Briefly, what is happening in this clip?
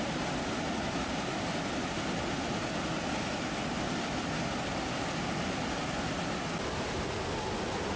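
Burney Falls, a large waterfall, making a loud, steady rush as it plunges into its pool.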